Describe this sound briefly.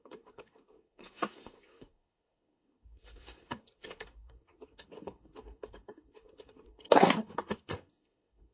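Small clicks, taps and rattles of plastic parts being handled and fitted together inside a Philips coffee machine's housing during reassembly, with one louder clack late on.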